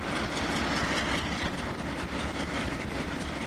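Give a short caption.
Diesel-hauled freight train passing close by.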